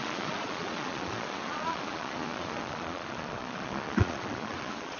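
Sea waves washing over a rocky shore, with wind, as a steady rushing noise; a single sharp low thump about four seconds in stands out above it.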